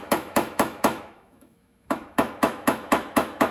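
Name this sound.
hammer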